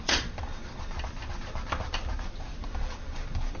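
A single sharp click about a third of a second in as a paintbrush is set down, then faint rubbing and small ticks of fingers smoothing glued tissue paper flat on a journal page to press out air bubbles.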